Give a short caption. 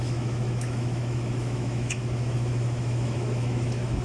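Steady low drone of a floor-standing air-conditioning unit, with a few faint clicks of a spoon against a bowl.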